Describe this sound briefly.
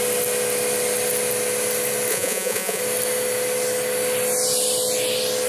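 Vacuum cleaner running steadily with its hose sucking dry egg noodles off carpet, the pieces crackling up the hose.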